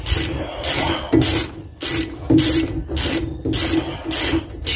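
Hand ratchet tightening bolts on the front brake assembly, a steady run of ratcheting strokes about two a second.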